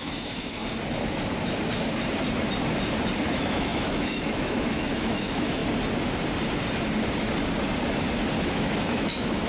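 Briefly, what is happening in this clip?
A RoadRailer train of highway trailers riding on rail bogies rolls steadily past on a tight curve, its wheels squealing against the rails with some clacking over the rail joints.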